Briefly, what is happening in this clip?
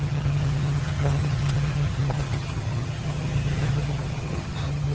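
Toyota LandCruiser 200 Series V8 petrol engine, fitted with a modified exhaust, running at low revs as the vehicle crawls over rocks. The revs dip and rise gently under light throttle.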